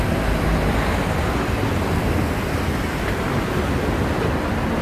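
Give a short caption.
Steady outdoor noise with a low, fluctuating rumble and a rushing haze: road traffic and wind around a bridge over a fast-flowing, swollen river, with no single sound standing out.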